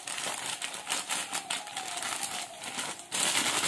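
Plastic packet of fine salt crinkling and rustling as the salt is poured out onto the pickle mix, with a louder hiss of pouring about three seconds in.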